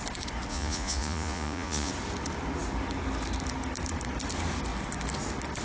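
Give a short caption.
Young budgie cracking millet seeds in its beak: a fast, irregular run of small dry clicks.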